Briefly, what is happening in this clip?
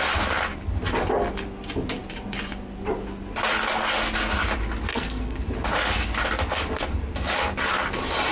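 Small white pebbles rattling and scraping against each other and the wooden pot as they are tipped from a scoop and pushed into place by hand.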